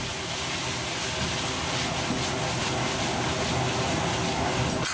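Braised pork intestines, green peppers and sauce sizzling in an iron wok over high heat as they are stir-fried, a steady hiss while the last of the sauce cooks down.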